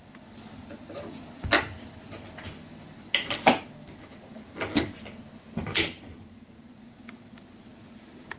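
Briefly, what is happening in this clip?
A folding aluminium camping table being handled and its legs worked: a series of loud rasping bursts, some in quick runs of several.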